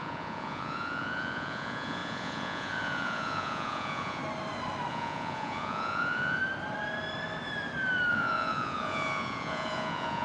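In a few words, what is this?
siren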